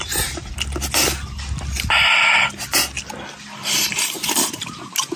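Close-up eating sounds: wet chewing and biting into a piece of boiled chicken, with many small mouth clicks and one loud slurp about two seconds in.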